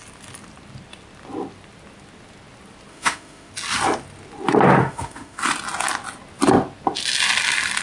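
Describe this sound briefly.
Hands pressing, stretching and pulling apart bubbly slime full of air bubbles, in irregular bursts of sticky tearing and crackling.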